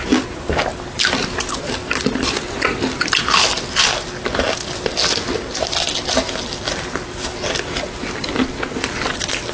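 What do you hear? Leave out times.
Close-up crunching of crispy BHC Bburinkle fried chicken being bitten and chewed.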